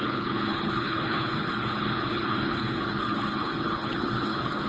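Steady background hum with hiss and no distinct events, like a small motor or appliance running.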